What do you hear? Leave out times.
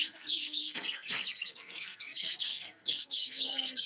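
A flock of budgerigars chirping and chattering, many short high calls overlapping without a break.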